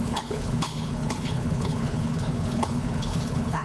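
Spatula scraping and knocking in a metal wok as long beans are stir-fried with shrimp paste and dried shrimp, sizzling, with a steady low hum underneath.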